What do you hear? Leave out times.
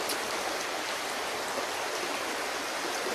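Steady rushing of flowing water, like a stream.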